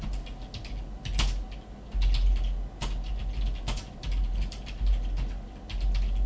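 Irregular computer keyboard and mouse clicks, a few at a time with gaps between, over low bumps and rumble on the desk.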